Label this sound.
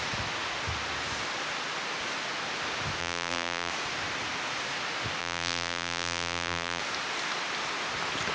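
background noise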